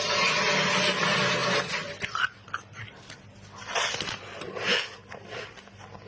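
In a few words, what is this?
freezer frost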